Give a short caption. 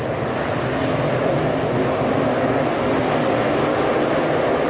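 A pack of crate-engine dirt late model race cars running on a dirt oval, their engines rising and falling in pitch as they accelerate out of the turns.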